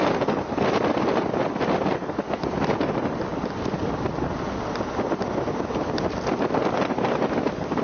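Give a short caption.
Audi TT driven at speed on a race circuit, heard from inside the cabin: the engine running under load beneath heavy road and wind noise.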